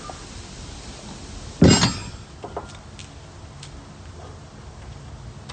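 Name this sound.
dumbbells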